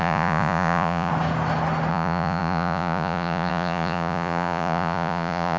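Steady outdoor background noise with a constant low hum, and small birds chirping faintly around the start and the middle.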